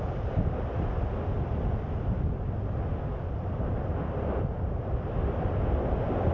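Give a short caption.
Steady wind rushing and buffeting the microphone, a continuous deep rumbling noise without any distinct events.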